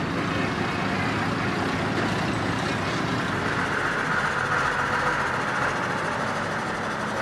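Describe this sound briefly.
Engines of vintage lorries and buses running, a steady mechanical din with people's voices mixed in.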